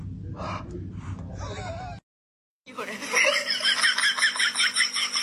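A man laughs softly a few times, with a kitten's thin mew near the end. After a short silent cut comes a fast, even run of hissing squirts, about four or five a second, over a steady hum: milk being squirted from a cow's teats by hand.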